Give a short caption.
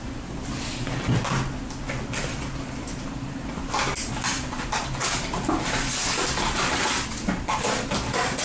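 A sealed box of hockey trading cards being opened by hand and its packs taken out: crinkling of plastic wrap and foil, and scraping and tapping of cardboard.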